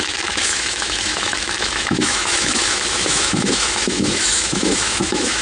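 Ginger-garlic paste and browned onions sizzling in hot oil in a steel pot, with many small crackles. A wooden spatula stirs them and knocks against the pot a few times.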